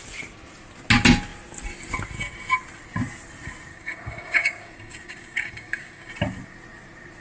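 Metal parts clinking and knocking inside an opened manual gearbox casing as a hand works at a bearing race. There is a loud double knock about a second in, then light scattered taps that die away after about six and a half seconds.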